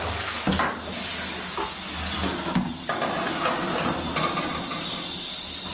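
A metal roasting pan knocking and scraping as it is slid onto the rack of a gas oven, a few clanks in the first three seconds, over a loud steady hiss.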